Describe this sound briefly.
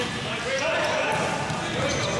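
Basketball being played in a large, echoing indoor hall: the ball bouncing on the court, a couple of short, high sneaker squeaks, and players' voices and calls throughout.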